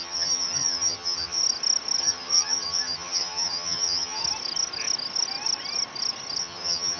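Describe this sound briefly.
Insect chirring.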